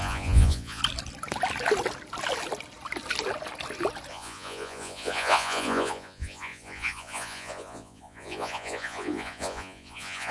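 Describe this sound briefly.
River water sloshing and trickling around legs and bodies wading waist-deep, in irregular small splashes.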